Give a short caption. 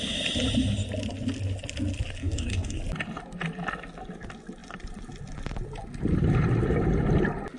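Scuba diver's regulator breathing, picked up underwater by a housed action camera.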